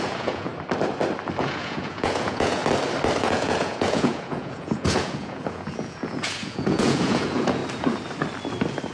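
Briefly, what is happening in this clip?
Fireworks going off in a dense, irregular barrage of bangs and crackling pops.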